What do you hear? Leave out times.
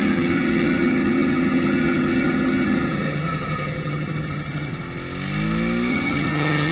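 Yamaha snowmobile engine running under throttle on the move, its pitch rising and falling gently with the throttle.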